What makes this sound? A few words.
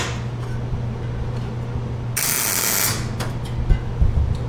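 welder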